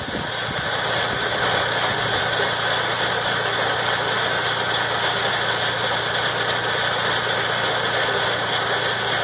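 MB trac 1000 tractor's six-cylinder diesel engine idling steadily.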